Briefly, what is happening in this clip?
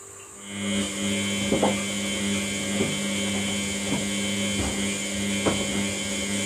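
Samsung front-loading washing machine turning its drum during the wash.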